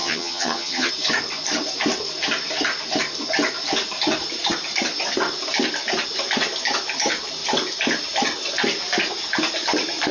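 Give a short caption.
Water running from a bidet tap into the ceramic bowl while a boxer dog laps at the stream, with quick, steady splashing throughout.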